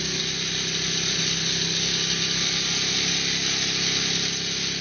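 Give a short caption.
Tecumseh single-cylinder engine on an MTD snowblower running steadily at working speed. Several times its pitch sags briefly and recovers as it takes load from heavy wet snow.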